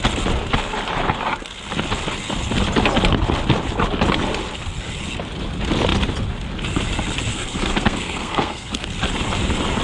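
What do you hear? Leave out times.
Mountain bike ridden fast over rough dirt trail: continuous wind rush on the microphone and tyre noise, broken by frequent clatters and knocks from the bike over bumps.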